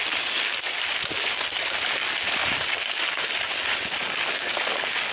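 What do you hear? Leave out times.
Mountain bike rolling over a dry dirt trail littered with burnt leaves and palmetto debris: a steady crackling crunch of tyres on the litter, with scattered clicks and a few sharper knocks from the bike.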